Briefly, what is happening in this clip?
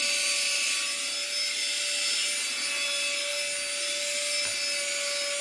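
Nexpow AKB-Z800 cordless handheld car vacuum running steadily with its crevice tool on fabric car seats: a constant motor tone over a rushing hiss of air.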